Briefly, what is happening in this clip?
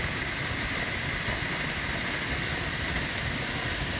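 Waterfall pouring down a rock face and splashing into a pool: a steady, unbroken rush of falling water.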